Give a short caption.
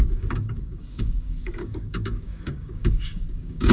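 Irregular metal clicks and scrapes from a lock plate compressor tool and the steering column of a 1983 Chevy C10 as the lock plate is pressed down and the lock ring is worked onto the steering shaft.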